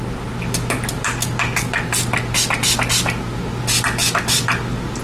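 Fine-mist spray bottle of water pumped rapidly, a quick run of short hissing spritzes about a second in. A second, shorter run comes around four seconds in.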